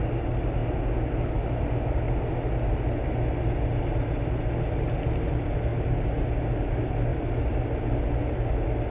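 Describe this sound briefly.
N-scale model coal train running past on the layout: a steady rumble from the small wheels on the rails and the locomotive motor.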